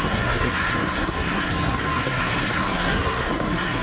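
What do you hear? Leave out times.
Ski-Doo Expedition SE snowmobile running at a steady cruise, a constant engine drone with a steady high whine over it and some wind on the microphone.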